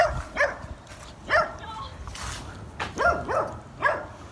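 A dog barking repeatedly: about seven short barks, each falling in pitch, in loose groups.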